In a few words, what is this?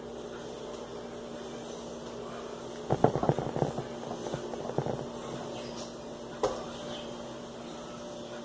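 handling noise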